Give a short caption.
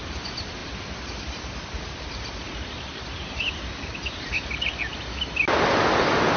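Outdoor background noise with faint, short bird chirps.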